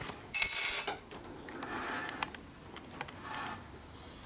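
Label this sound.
milling machine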